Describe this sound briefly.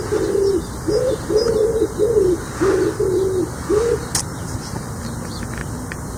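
A dove cooing.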